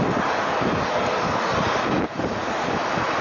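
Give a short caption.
Jet aircraft engines running at the airport: a steady, even noise with a faint high whine, and irregular gusts of wind buffeting the microphone.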